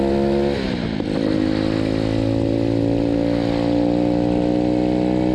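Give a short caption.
Pit bike's single-cylinder four-stroke engine pulling away under throttle.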